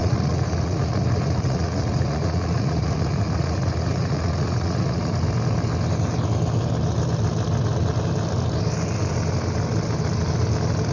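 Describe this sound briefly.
Pro Mod drag race car's V8 engine idling steadily.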